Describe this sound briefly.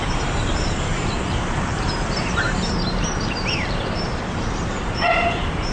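Outdoor nature ambience with birds chirping and calling over a steady background hiss.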